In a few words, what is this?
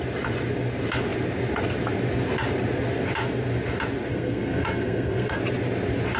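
knife chopping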